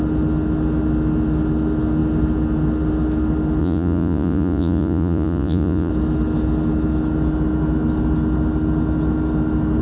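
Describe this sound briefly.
Steady cabin drone of an Airbus A320-211 in flight, from its CFM56-5A1 turbofan engines, with a steady low hum. A few faint ticks sound over it.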